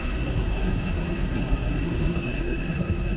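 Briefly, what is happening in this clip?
Steady drone of an airliner heard from inside the passenger cabin: a low rumble with several high, steady whining tones held over it.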